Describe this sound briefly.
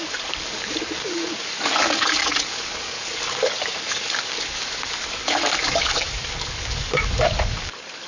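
Water splashing and trickling, dotted with many small clicks and knocks.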